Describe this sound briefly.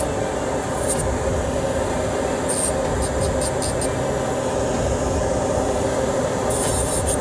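Dental lab micromotor handpiece running steadily with a thin cutting disc, grinding into the acrylic (PMMA) prototype teeth in repeated short rasping strokes as it sections the embrasures between them.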